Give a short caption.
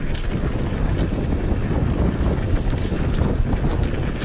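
Mountain bike ridden fast down a dirt singletrack, heard through a GoPro action camera's microphone: wind buffeting the mic over the rumble of the tyres, with frequent rattling clicks from the bike over bumps.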